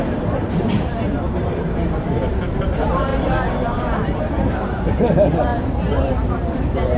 General atmosphere on the terrace of Café Maibach. Zoom H@ internal mics.